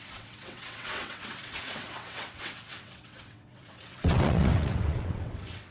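Wrapping paper rustling and tearing as a present is unwrapped, then a little over four seconds in a sudden loud boom that dies away over a second or so.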